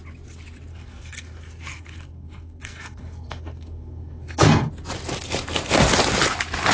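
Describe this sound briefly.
Plastic food packaging and bags crinkling and rustling as they are handled and sorted, with two sharp thuds.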